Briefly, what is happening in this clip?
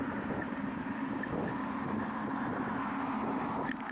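Steady rushing noise of a bicycle ride alongside road traffic, with cars passing and air rushing over the microphone, and a few sharp clicks from the bike.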